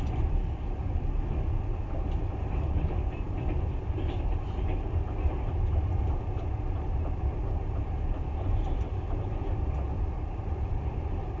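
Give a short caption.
Passenger train running steadily, heard from inside the carriage: a constant low rumble of wheels on rails, with a few faint clicks and rattles.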